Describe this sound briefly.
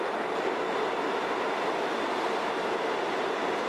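R42 subway train pulling into an underground station and braking. A loud, even rumble of wheels on rail carries a high whine that falls in pitch as the train slows.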